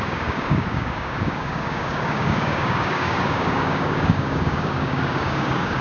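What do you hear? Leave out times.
Road traffic at an intersection.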